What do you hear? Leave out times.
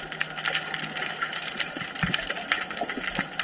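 Underwater ambient sound as heard by a submerged camera: a steady dense crackle of countless tiny clicks over a hiss.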